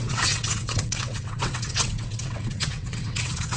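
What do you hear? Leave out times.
Wrapping paper crinkling and tearing in short, irregular rustles as a small gift is unwrapped.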